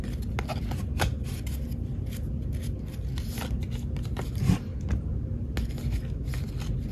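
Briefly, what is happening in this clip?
Paper baseball trading cards being flipped through by hand, each card sliding off the stack with small irregular clicks and swishes, over a steady low hum.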